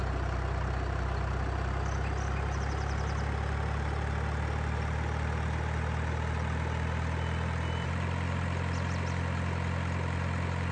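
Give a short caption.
Heavy truck engine idling.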